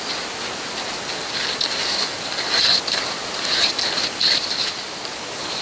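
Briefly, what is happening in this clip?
Paintbrush strokes on a homemade boat hull as white polyurethane gloss is brushed on.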